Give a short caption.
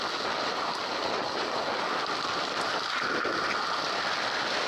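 Mountain bike tyres rolling on coarse tarmac at speed, with wind rushing over a head-mounted action camera's microphone.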